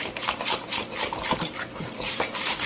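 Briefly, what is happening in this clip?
Wire whisk beating a thick flour-and-water batter in a stainless steel mixing bowl.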